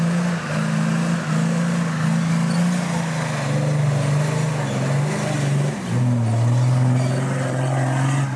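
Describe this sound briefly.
Nissan Patrol 4x4 engine working hard under load off-road.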